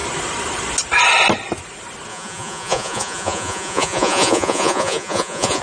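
A drink can set down on a wooden table with a sharp knock about a second in, just after a brief scraping noise. Then a cardboard takeout box is handled and opened, with rustling and many small taps and clicks.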